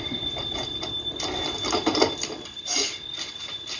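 Handling noise: light, irregular clicks and crinkles as a plastic-packaged toy and a cellophane-wrapped Easter basket are handled, over a faint steady high-pitched whine.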